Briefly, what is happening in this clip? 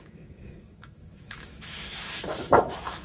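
Sheets of thick patterned scrapbook paper being handled and turned over, a soft rustle and slide of paper.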